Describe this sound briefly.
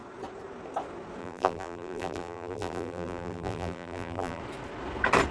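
Cleaver chopping red chilies on a wooden cutting board.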